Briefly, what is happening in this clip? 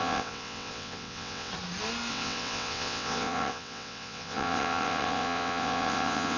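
Caterham R400's four-cylinder engine, heard from the open cockpit at racing speed, climbing in pitch under full throttle.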